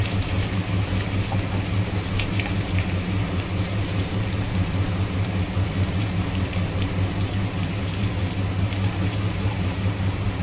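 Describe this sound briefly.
Semolina-coated elephant foot yam slices shallow-frying in a little oil in a nonstick pan: a soft, steady sizzle with faint scattered crackles, over a low steady hum.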